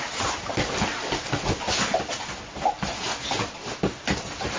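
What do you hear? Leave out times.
A Staffordshire bull terrier shuffling about on a leather sofa: irregular scuffs, taps and clicks of paws and claws on the leather, with a few brief squeaks.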